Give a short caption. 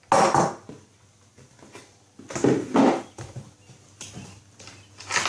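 A handful of short rustles and knocks from things being handled close to the microphone.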